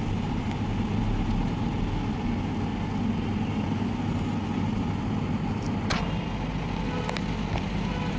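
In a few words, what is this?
background rumble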